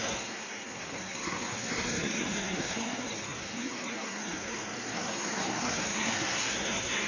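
Small sea waves breaking and washing up a sandy beach: a steady hiss of surf that swells about a second in and again near the end.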